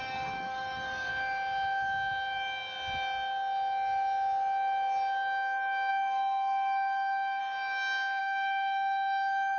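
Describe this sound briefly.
Federal Signal 2001-SRN electromechanical rotating siren sounding the Alert signal: one steady, unwavering tone, loud, swelling and fading as the horn turns toward and away.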